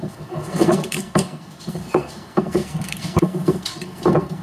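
Foil and wire cage being worked off the neck of a Prosecco bottle: crinkling and fiddling with sharp knocks and clicks from handling the glass bottle, several times over.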